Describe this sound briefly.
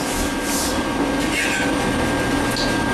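Handling noise from a sheet-metal shelf end panel being lifted out and handled: a few separate light metallic clanks and scrapes.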